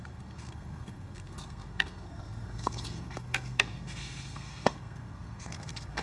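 Tennis ball struck by rackets and bouncing on a hard court during a rally: a string of sharp pocks at uneven intervals, the loudest two close together near the middle.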